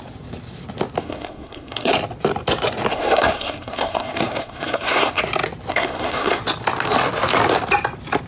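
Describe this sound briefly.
A cardboard box and its clear plastic inner packaging being opened by hand: rustling, crinkling and sharp clicks as the plastic tray slides out of the box.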